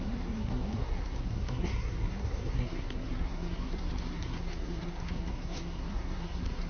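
Water running steadily from a garden hose onto the ground and plants, with a few faint clicks.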